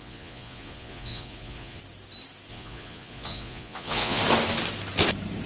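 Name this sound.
air fryer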